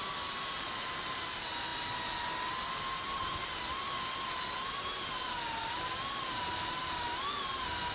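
Motors and propellers of a GEPRC Cinelog 35 V2 cinewhoop FPV drone, whining over a hiss. The whine's pitch wavers up and down as the throttle changes.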